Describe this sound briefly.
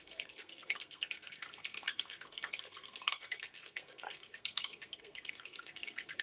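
Fork beating eggs in a ceramic bowl: rapid clicking and scraping against the bowl.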